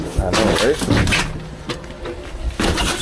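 Tires being handled into a cargo van: a few sudden thumps and scrapes against the van's body, the first pair about half a second in and another about two and a half seconds in, with a man's voice speaking briefly.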